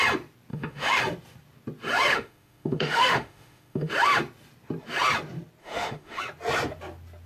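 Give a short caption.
A triangular metal file rasping back and forth over a carved wooden walking stick, shaping and rounding the diamonds of a quilted pattern.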